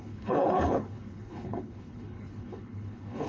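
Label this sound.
glass bottle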